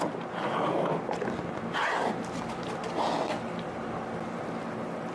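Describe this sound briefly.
Paper lid of an instant cup noodle being handled and peeled back.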